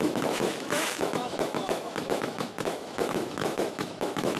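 A consumer fireworks finale, cakes and mortar racks firing in a rapid barrage of sharp reports, about five a second, of launches and aerial bursts.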